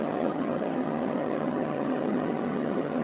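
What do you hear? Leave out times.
A steady, even hum like a ventilation fan or air conditioner, with faint pitched tones in it and no change throughout, plus a few faint clicks.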